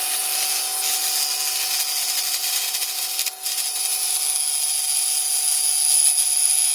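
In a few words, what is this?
drill press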